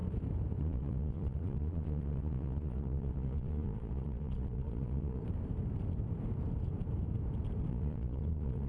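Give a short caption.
Steady low wind rumble on the microphone of a camera moving along a paved trail, mixed with the hiss of travel over the asphalt.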